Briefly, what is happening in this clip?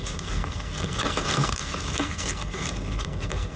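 Paper pages of a handmade journal rustling and crinkling as they are handled and pushed into place, with a few sharp clicks.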